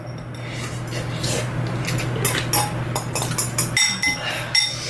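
A metal fork clinking and scraping against a ceramic bowl during eating, with repeated short clinks, several of them ringing, the clearest about two seconds in and again near the end.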